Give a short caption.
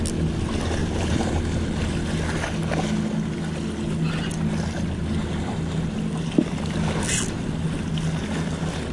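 A boat motor running steadily nearby, a low hum under wind on the microphone and water noise.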